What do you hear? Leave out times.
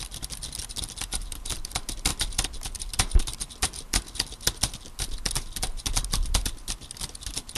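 Rapid typing on a laptop keyboard: a dense run of key clicks that goes on in spells with short lulls.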